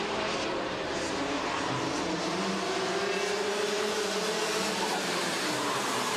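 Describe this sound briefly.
Several two-stroke racing kart engines running hard on track, their pitches overlapping and rising and falling as the karts accelerate, brake and pass.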